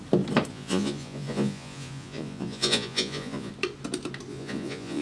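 Irregular small clicks and scrapes of a screwdriver tightening a wire into a terminal screw on the back of a plastic two-way light switch.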